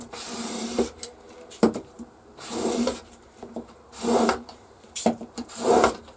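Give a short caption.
Plane iron clamped in a roller honing guide being rubbed back and forth over abrasive paper on a flat plate to sharpen its bevel.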